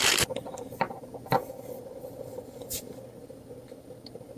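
A brief rustle, then two light, sharp clicks about a second in, then near silence with faint room tone and a steady electrical hum.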